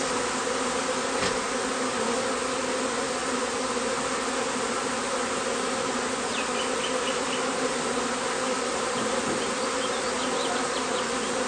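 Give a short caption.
A honeybee swarm humming steadily as the bees cluster on and move into a swarm trap.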